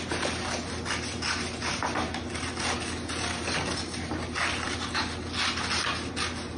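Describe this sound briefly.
Scissors cutting through a sheet of black paper: a long run of faint, irregular snips with the paper rustling between cuts.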